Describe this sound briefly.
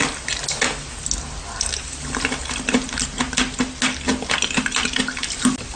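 Close-miked wet eating sounds of raw oysters being chewed and slurped: a dense, irregular run of squishy clicks and smacks.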